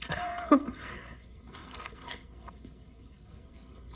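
A brief wordless vocal sound that rises and then falls in pitch within the first second, followed by faint rustling and rubbing of card stock and paper scraps being handled on a desk.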